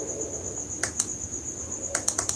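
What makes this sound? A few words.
cricket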